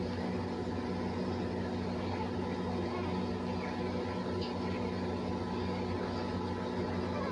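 A steady low hum of some running machine, even throughout, with a faint brief high sound about four and a half seconds in.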